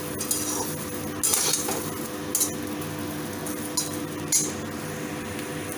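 A flat metal spatula scrapes and clinks against the inside of a metal kadhai, stirring potato wedges in the dry pan without oil, about five strokes spread through. A steady low hum runs underneath.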